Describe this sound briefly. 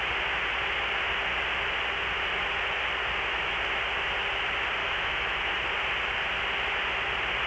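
Steady, even hiss of radio static on an aircraft radio channel between transmissions, with a faint steady hum underneath.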